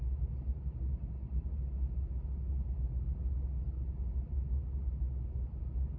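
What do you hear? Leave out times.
A CSX mixed freight train rolling slowly through a grade crossing: a steady low rumble of the cars' wheels on the rails.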